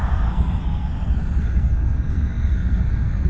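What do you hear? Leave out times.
BNSF diesel locomotives approaching, a steady deep engine rumble.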